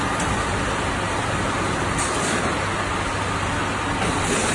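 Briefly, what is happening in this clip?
Automatic HVAC duct production line running.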